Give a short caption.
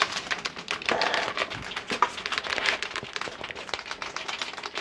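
Pet rat gnawing dry, uncooked pasta held in its paws.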